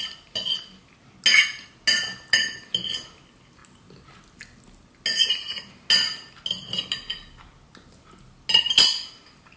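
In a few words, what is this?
fork on plate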